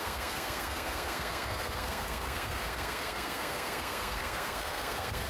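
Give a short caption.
Mountain stream rushing over rocks, a steady even noise.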